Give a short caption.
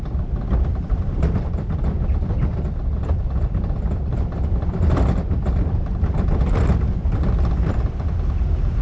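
Car rolling slowly over a rutted dirt track, heard through a camera mounted on its roof.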